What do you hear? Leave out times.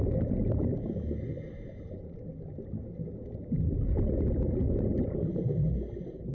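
Scuba diver breathing through a regulator underwater.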